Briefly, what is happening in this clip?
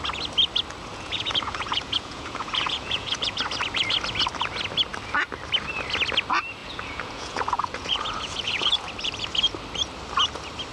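A brood of hungry ducklings peeping continuously while feeding, many short high-pitched peeps overlapping in quick succession. A few sharp clicks stand out now and then.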